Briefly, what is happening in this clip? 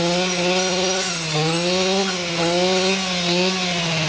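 Stihl FS 240 C-E two-stroke brushcutter cutting through saplings, its engine revving up and down with the throttle and the blade hissing through the stems.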